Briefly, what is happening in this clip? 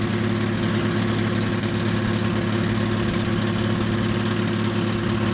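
1962 Allis-Chalmers Gleaner A combine running steadily at one constant speed, its unloading auger emptying the grain tank.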